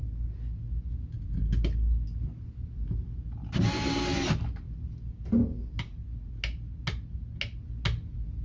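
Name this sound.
drill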